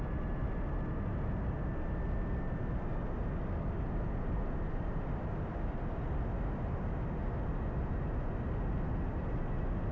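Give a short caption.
Heavy wind rush on the microphone at speed over the high, steady whine of a CYC Photon Gen 2 mid-drive e-bike motor pulling near full power at about 38 mph.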